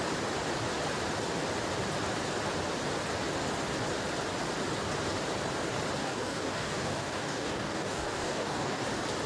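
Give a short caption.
Heavy rain falling steadily.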